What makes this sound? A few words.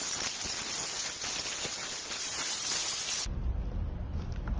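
hiss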